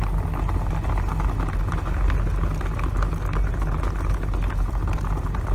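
San Ace PWM cooling fan running steadily and blowing air up a clear tube: a faint, even low hum with air noise.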